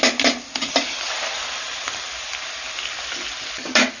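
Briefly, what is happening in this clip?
Diced chicken sizzling in a hot metal pot while a wooden spatula stirs it, scraping and knocking against the pot.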